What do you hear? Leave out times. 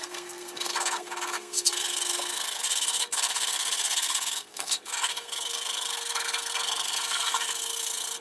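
Hand sanding of a wooden saw handle: sandpaper, partly on a shaped sanding pad, scratching over the wood in repeated back-and-forth strokes with brief pauses.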